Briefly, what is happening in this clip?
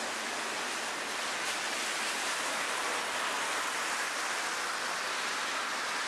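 Steady rain falling on dense leafy forest foliage, an even hiss with no other sound standing out.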